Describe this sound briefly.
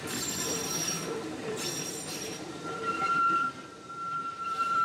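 BR Standard Class 7 Pacific steam locomotive 70000 Britannia working past.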